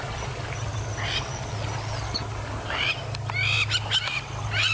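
Short, high-pitched chirping calls of African wild dogs: a few scattered at first, then several in quick succession from about three seconds in, over a steady low hum.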